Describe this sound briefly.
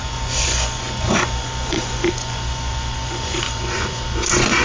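Scattered sharp clicks and light taps from a computer mouse and handling at the desk, over a steady low hum.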